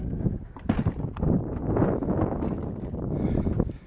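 Low rumbling noise on the microphone with several sharp knocks, as the person filming climbs the entry steps and steps into a travel trailer.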